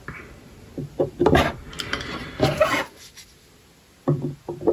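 Hard plastic PSA graded-card slabs handled and set on a wooden display stand: soft knocks and rubbing scrapes in two short clusters, one about a second in and one near the end.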